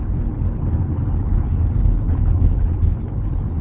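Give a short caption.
Steady low rumble of road and tyre noise inside the cabin of a Toyota Crown Athlete hybrid (210 series) driving on a town road, with a few faint ticks.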